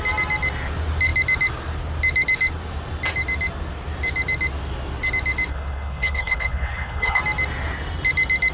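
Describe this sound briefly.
Orpat quartz alarm clock beeping its alarm.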